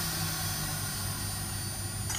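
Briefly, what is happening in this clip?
CNC router spindle winding down after a cut. Its whine falls slowly in pitch and the machine noise fades.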